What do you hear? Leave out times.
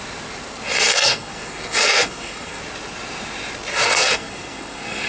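Ramen noodles slurped with chopsticks from a bowl.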